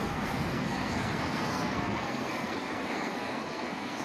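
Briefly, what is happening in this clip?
Steady city street noise: traffic running by, with a crowd of people in the background.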